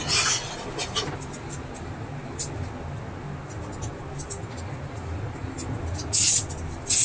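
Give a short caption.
A screwdriver blade scraping and prying along the edge of a Prestige induction cooktop's glass top to work it free of its plastic frame.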